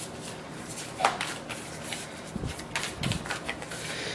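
A deck of cards being shuffled and handled by hand: soft, irregular flicks and taps of card against card, one sharper snap about a second in.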